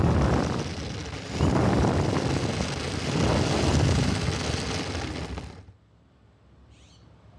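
RC airplane's motor and wind rush on its onboard microphone, loud and coming in surges as the plane skims along the asphalt, cutting off abruptly about six seconds in as the plane comes to rest. A brief faint high chirp follows about a second later.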